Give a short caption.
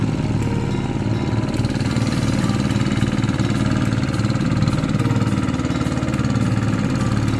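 Single-cylinder diesel engine of a two-wheel hand tractor running steadily under load as it puddles and smooths a flooded rice paddy.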